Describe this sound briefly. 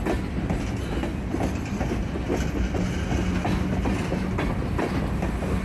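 Freight train cars rolling past up close: a steady rumble of steel wheels on the rails with sharp clicks and clacks over the rail joints.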